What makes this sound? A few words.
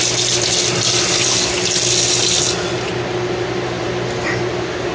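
water tap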